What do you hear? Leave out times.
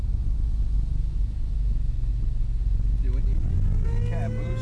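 Turbocharged 3.8 L Buick V6 heard from inside the cabin, pulling hard through the gears, its pitch climbing and dropping several times.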